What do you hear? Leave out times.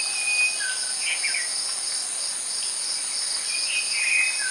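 Birds calling in scattered short whistled notes and quick downward-sliding calls over a steady high-pitched insect drone with a fast pulse.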